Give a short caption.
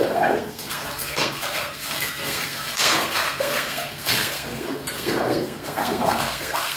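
Washing up by hand at a sink: tap water running and splashing, with scattered knocks and clinks of dishes and pans.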